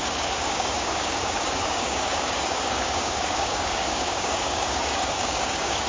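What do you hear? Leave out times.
Pond water rushing steadily through a breach dug in a beaver dam.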